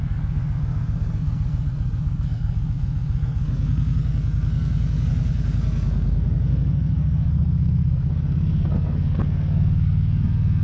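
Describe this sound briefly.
Motorcycle engine running steadily while riding along a street, with a low pulsing rumble and road and wind noise over it.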